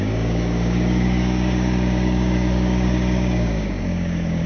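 Kubota BX1850 compact tractor's three-cylinder diesel engine brought up from idle on the hand throttle. It holds a steady higher speed for about three and a half seconds, then drops back to idle near the end.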